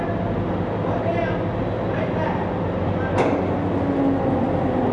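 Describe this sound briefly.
AAV-7A1 amphibious assault vehicle's diesel engine running steadily, with its steel tracks and hull rattling and whining as it is marshalled across the well deck.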